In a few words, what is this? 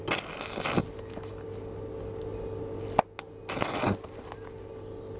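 arc welder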